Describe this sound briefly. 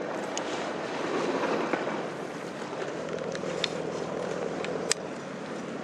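Handling noise and wind on the microphone with scattered clicks.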